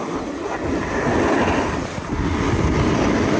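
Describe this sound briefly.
Snowboards sliding and scraping over groomed, hard-packed snow, with wind rushing over the microphone.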